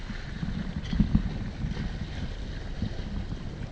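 Wind buffeting the microphone over the rush of water along the hull of a sailing yacht under way, a low gusty rumble that swells loudest about a second in.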